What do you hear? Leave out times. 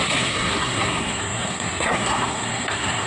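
Steady high-pitched buzz of insects, with a few sharp clicks and knocks scattered through it.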